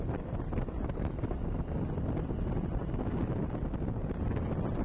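Wind buffeting the microphone of a motorcycle cruising at a steady speed, with the bike's engine and tyre noise underneath. The sound is loud and constant.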